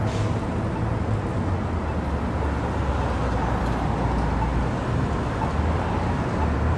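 City street traffic: cars and a pickup truck driving past close by, over a steady low engine rumble.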